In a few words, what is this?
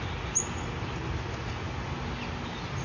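bird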